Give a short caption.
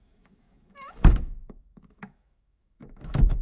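Knocks and thuds on wood, coming in three clusters with a single knock between the first two; a short creak opens the first cluster.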